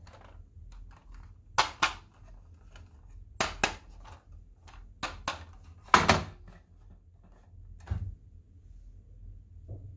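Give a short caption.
Hard plastic clicks from a crocodile dentist toy being handled and its teeth pressed.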